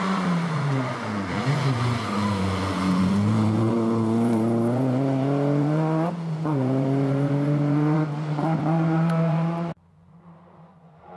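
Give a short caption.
Autobianchi A112 Abarth rally cars' small four-cylinder engines driven hard through bends. The pitch climbs through the gears and falls back on lifts and downshifts, over and over.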